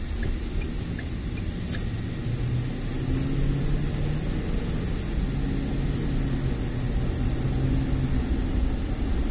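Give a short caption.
Car driving on the road.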